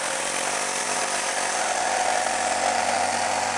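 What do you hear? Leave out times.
Bosch GST 65 BE jigsaw running steadily, its reciprocating blade cutting through half-inch MDF board.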